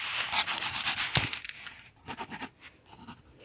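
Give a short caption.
Mechanical pencil scratching on sketchbook paper in a run of short, quick strokes.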